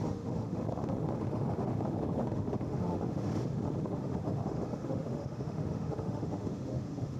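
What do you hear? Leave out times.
Yamaha R15's single-cylinder four-stroke engine running on the move, mixed with wind rushing over the microphone.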